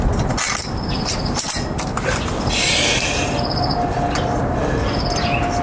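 Light metallic clicks and knocks from hands and tools working the chrome exhaust header pipe into the cylinder head of a Kawasaki W650, with a brief scraping hiss about two and a half seconds in.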